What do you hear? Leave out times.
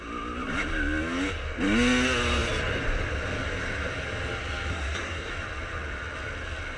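1995 Honda CR250R's single-cylinder two-stroke engine, fitted with Pro Circuit exhaust pipes, being ridden hard.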